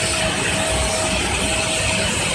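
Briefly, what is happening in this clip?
XTLASER 1500 W fiber laser cutter cutting 6 mm stainless steel sheet: a steady hiss over a low rumble.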